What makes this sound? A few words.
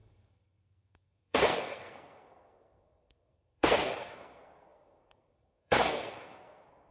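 revolver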